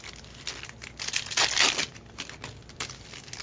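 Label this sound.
card pack wrapper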